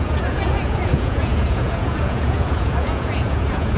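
City street noise: a steady low rumble with the indistinct voices of a crowd talking over it.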